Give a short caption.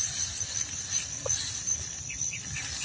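Insects chirring steadily at a high pitch.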